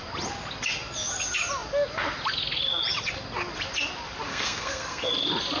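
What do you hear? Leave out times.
Birds calling.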